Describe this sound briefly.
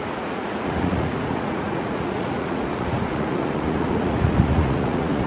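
River water rushing over shallow rapids, a steady, even noise.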